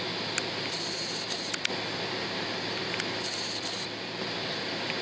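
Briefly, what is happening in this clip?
Jet airliner cabin noise while taxiing: a steady engine hum and rush with a constant low tone. A few faint clicks, and a higher hiss that cuts in and out several times.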